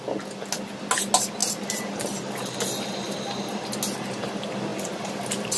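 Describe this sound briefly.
Metal forks clinking and scraping on stainless steel plates in irregular sharp clicks as two people eat noodles, with noodle slurping and chewing. A steady low hum runs underneath.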